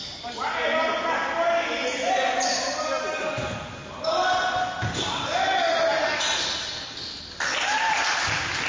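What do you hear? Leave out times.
Voices calling and shouting across a large, echoing sports hall during a basketball game, with a basketball being dribbled on the court.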